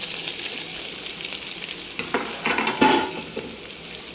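Freshly added sliced onions sizzling in hot oil with cumin and mustard seeds, the sizzle gradually getting quieter. A few louder scrapes and knocks come around two and a half seconds in.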